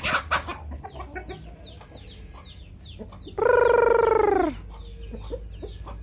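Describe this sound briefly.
Chickens clucking as they forage.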